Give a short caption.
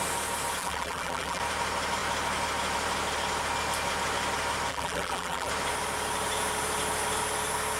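Albach Diamant 2000 wood chipper's 850 HP engine running steadily, with a constant whine above the engine note.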